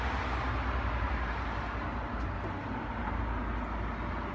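Road traffic noise: a steady low rumble of vehicles on the street.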